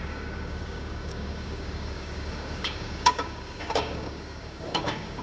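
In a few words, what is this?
oil pan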